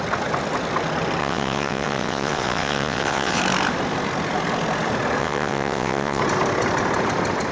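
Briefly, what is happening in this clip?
Old tractor engines: one tractor running as it drives off and fades.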